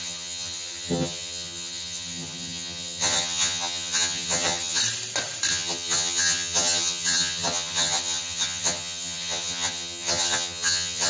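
Chopped garlic sizzling in oil in a stainless steel wok, with a single knock just before one and a half seconds in. From about three and a half seconds in, a metal spatula scrapes and clacks against the wok in quick repeated strokes as the garlic is stirred and fried until fragrant.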